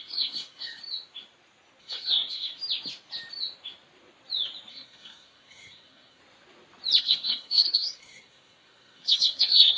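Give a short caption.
Blue-rumped parrots (puling, tanau) calling.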